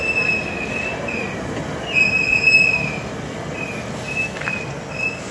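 VIA Rail passenger cars (stainless HEP and LRC cars) rolling past on steel wheels, with a steady rumble. Over it a high-pitched wheel squeal comes and goes, loudest about one and a half to two and a half seconds in.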